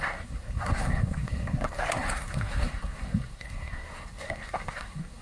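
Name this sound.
water splashing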